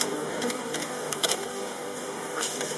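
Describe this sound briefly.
A DSLR camera's shutter clicking several times at irregular intervals, over faint distant voices and a steady low hum.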